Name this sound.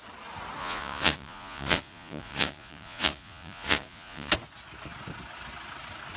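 knocking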